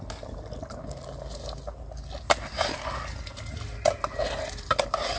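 Metal cooking pots and a ladle knocking together, with several sharp clanks from about two seconds in.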